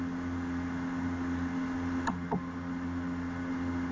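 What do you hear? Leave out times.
Steady electrical hum with hiss from the recording setup, broken by a few short clicks.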